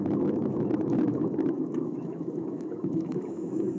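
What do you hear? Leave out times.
Muffled underwater rumble with crackling, picked up by a camera in a waterproof housing on a scuba dive.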